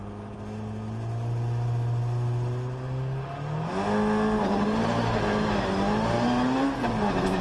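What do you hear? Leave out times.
Opel Corsa rally car's engine heard from inside the cabin.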